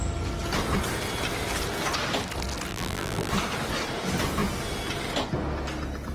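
Mechanical metal mosasaur jaw rig working on a block of ballistics gel: a low machine hum with irregular clicks and clanks of the jaw mechanism.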